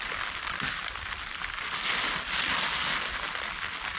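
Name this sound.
tarp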